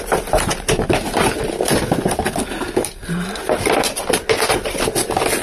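Cardboard doll box and its plastic packaging being pulled apart by hand: a run of irregular crackles, clicks and crinkles.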